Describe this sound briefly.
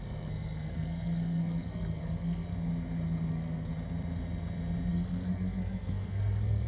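Hot rod pickup's exposed V8 engine running as the truck rolls up and pulls past at low speed. The engine note climbs and falls with the throttle.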